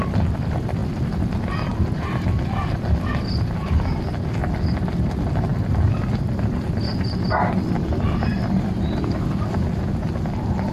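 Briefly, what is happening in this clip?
Evening outdoor ambience: insects and frogs calling in short, scattered high chirps over a steady low background noise.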